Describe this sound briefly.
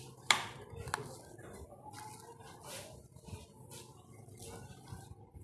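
Metal spoon clinking and scraping against a glass mixing bowl while stirring thick mashed cassava.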